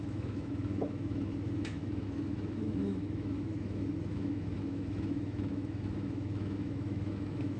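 Steady low hum and rumble of kitchen background noise, with a single light knock about one and a half seconds in.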